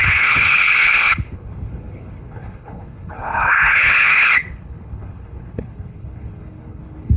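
Barn owl screeching: two long, harsh, hissing screams, each about a second and a half, a couple of seconds apart.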